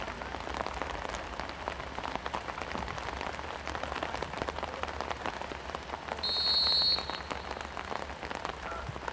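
A referee's whistle blows once, short and shrill, about six and a half seconds in, over a steady crackling patter and hiss.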